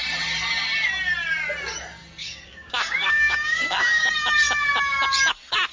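A cat making two long, drawn-out calls. The first falls in pitch and fades out over the first couple of seconds. The second starts about three seconds in and lasts about two and a half seconds, with a string of sharp clicks through it and a few more clicks after it.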